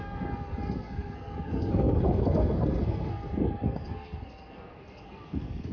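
Strong wind buffeting the phone's microphone in gusts, loudest midway, with a faint steady tone held underneath for about four seconds.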